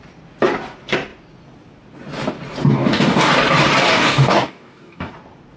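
Small cardboard model-kit boxes being handled: two light knocks, then a couple of seconds of rustling and scraping as a box is pulled out of a cardboard shipping carton, ending with a small click.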